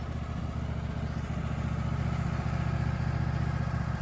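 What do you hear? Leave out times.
Wood-Mizer LT15 portable sawmill's engine running while its band blade finishes a cut through a pine cant.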